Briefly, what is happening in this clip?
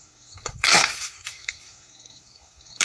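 Dry wood cracking and snapping in sharp, separate cracks at irregular intervals, about seven in all.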